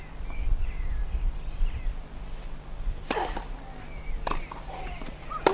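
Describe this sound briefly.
Tennis rally on a grass court.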